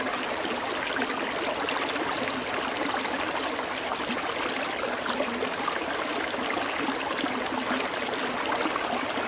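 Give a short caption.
Mountain stream flowing: a steady, even rush of water.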